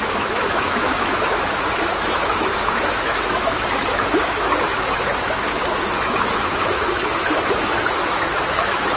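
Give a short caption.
Water flowing steadily over rocks, an even rushing sound that does not change.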